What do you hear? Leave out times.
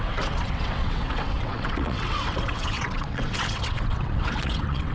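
Sea water lapping and splashing against a kayak's hull, with irregular small knocks and slaps, while wind rumbles on the microphone.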